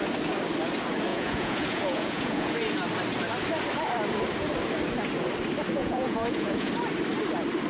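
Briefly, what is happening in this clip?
Steady running noise of a miniature railway train ride behind a miniature steam locomotive, with people's voices mixed in.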